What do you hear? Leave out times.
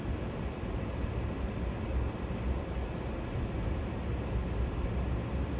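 Steady drone of a car at highway speed heard from inside the cabin: a low rumble of tyres on the road and engine, with no breaks or sudden events.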